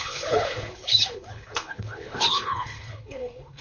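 Several people's voices shouting, squealing and laughing, in bursts with no clear words, while coloured water is thrown over them.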